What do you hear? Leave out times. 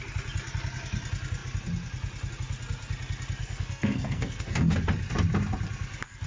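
Small motorcycle engine of a cargo tricycle running steadily under way, with a few short knocks.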